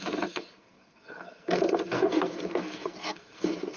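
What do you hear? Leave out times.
Hard plastic dashboard trim being handled: irregular clicks, knocks and rubbing.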